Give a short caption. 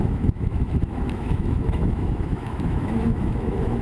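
Heavy wind buffeting on the microphone of a camera mounted on a racing sailing dinghy, mixed with water rushing past the hull as it sails fast through chop. Occasional sharp ticks are heard throughout.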